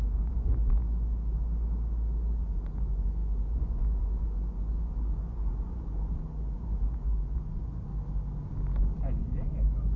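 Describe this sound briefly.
Turbocharged Mazda MX-5's four-cylinder engine and road rumble heard inside the cabin while driving.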